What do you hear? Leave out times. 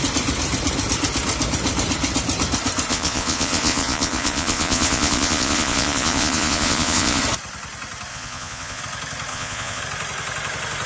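Kentavr MB 1010DE-6 walk-behind tractor's single-cylinder diesel engine running steadily while pulling a loaded trailer.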